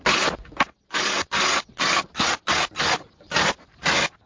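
Timber boards scraping as they are slid and worked on a wooden truck deck: a rapid run of about ten short, harsh scrapes, with a brief pause about a second in.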